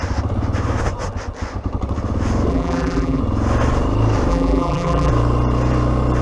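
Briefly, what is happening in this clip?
Yamaha XT600E's single-cylinder four-stroke engine running in gear.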